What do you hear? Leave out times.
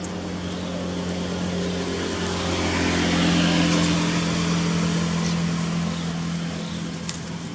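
A motor vehicle passing by.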